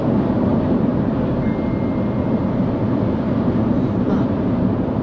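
Steady road noise inside a minivan's cabin moving at highway speed: tyre and wind noise, even and unchanging.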